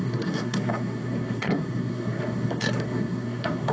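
A few sharp clicks and knocks of small hard parts being handled, the loudest a little under two seconds in, as the wire is worked into a 12-volt cigarette lighter adapter.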